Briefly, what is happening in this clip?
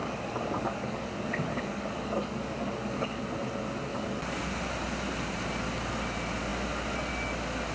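Backhoe loader's diesel engine running while it clears mud from a flooded road, with occasional knocks and scrapes.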